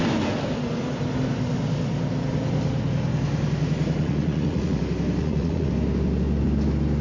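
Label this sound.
vehicle engine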